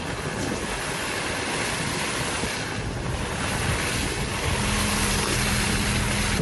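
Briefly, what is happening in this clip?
Car driving on a wet, slushy road, heard from inside the cabin: a steady low engine hum under the hiss of tyres on slush.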